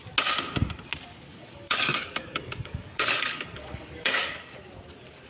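Steel serving spoon scooping rice and knocking against a large aluminium biryani pot, four strokes a little over a second apart, each a sharp hit with a short scraping tail.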